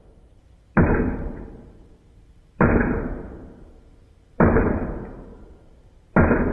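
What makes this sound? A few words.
hammer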